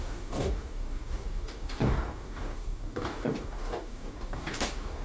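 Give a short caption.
A few faint, scattered knocks and soft thuds in a quiet room.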